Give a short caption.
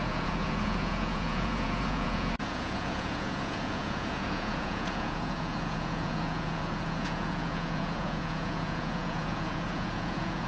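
Heavy diesel engine running steadily.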